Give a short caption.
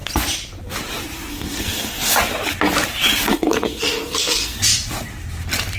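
Handling of fabric stuff sacks and their drawstring cords inside a cardboard box: scattered light taps, clicks and rustles.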